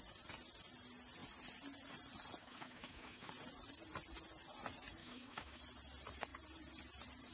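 Steady high-pitched drone of an insect chorus from the surrounding forest trees, with faint scuffing footsteps on gravel and stone steps.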